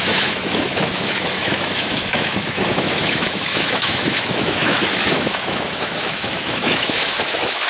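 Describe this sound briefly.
Wind buffeting the microphone over a choppy sea.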